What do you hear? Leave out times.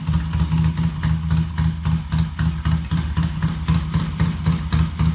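Triumph parallel-twin motorcycle engine idling steadily with an even exhaust beat, running smoothly on a freshly rebuilt top end.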